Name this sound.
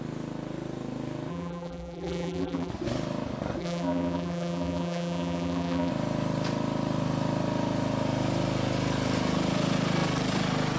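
lawn tractor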